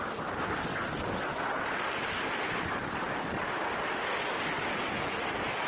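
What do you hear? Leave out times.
Strong wind buffeting the microphone over the rush and splash of water as a windsurf board sails fast across choppy water.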